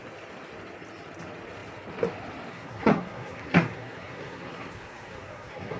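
Steady outdoor background noise, broken about halfway through by three short sharp sounds a little under a second apart, the middle one the loudest.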